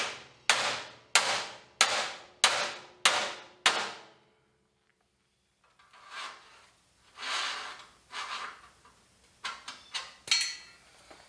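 Sledgehammer striking the old steel center crossmember of a Chevy C10 frame to drive it out: seven heavy metal blows about two-thirds of a second apart, each ringing briefly. After a pause come softer scraping knocks of metal, then a short metallic clink near the end.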